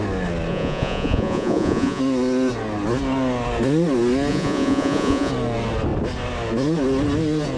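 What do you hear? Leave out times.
Yamaha YZ250 two-stroke single-cylinder engine (a 2001 motor) revving hard as the dirt bike is ridden. The pitch climbs and drops again and again with throttle and gear changes, with several sharp upward sweeps.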